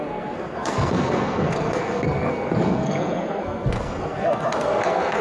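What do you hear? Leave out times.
Badminton rally.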